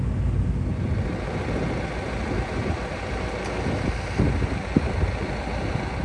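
Steady low rumble and hiss of a parked Airbus A321 airliner on the ground, the hiss growing louder about a second in, with a few short knocks around four to five seconds in.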